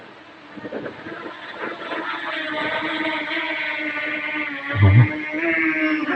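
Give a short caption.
Propellers of a small folding quadcopter drone whining as it comes down to be hand-caught.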